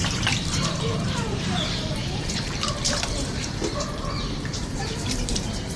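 Water splashing and dripping onto a car windshield, an irregular run of many small sharp ticks of drops hitting the glass. The glass has just been treated with a water-repellent nano sealant.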